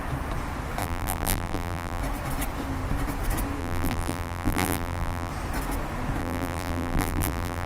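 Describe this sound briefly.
A pen writing cursive on lined notebook paper: faint scratching of the tip across the page in short, irregular strokes, over a low steady room hum.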